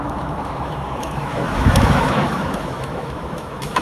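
Time-trial bicycle passing close by: a rush of tyre and air noise that swells about two seconds in and fades as the rider moves away. A short sharp click comes near the end.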